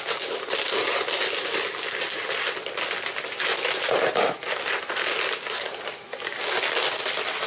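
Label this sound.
plastic bag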